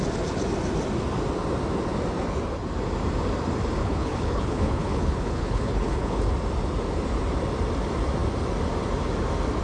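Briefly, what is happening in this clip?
Small RC rock crawler's electric motor and geared drivetrain running under load as it climbs over rock, a steady rumbling whir.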